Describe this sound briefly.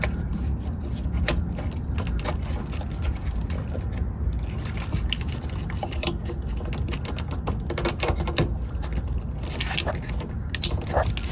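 Plastic wiring-harness connectors and corrugated plastic wire loom being handled and snapped together: a string of irregular sharp clicks and rattles.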